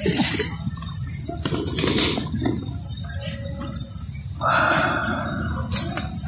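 Crickets chirring steadily and faintly, with a few soft clicks of a spoon stirring rice in a metal camping pot and a short soft hiss about five seconds in.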